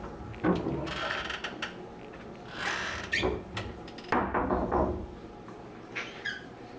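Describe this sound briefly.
Wooden cabinet doors being opened and shut: several sharp knocks and clicks.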